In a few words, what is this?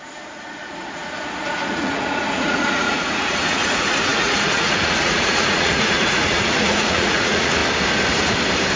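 freight train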